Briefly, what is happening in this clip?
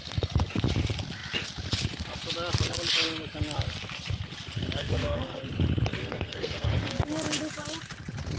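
Men's voices talking in the background, broken up, with scattered short clicks and knocks throughout.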